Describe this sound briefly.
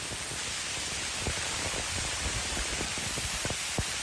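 Steady rain falling.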